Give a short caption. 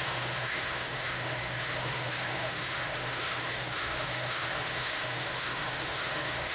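Özstar OS-100 guided roasting machine running: a steady low hum from its drive while the drum turns, over a dense rattling of the load tumbling over the drum's guide vanes, with a small regular pulse.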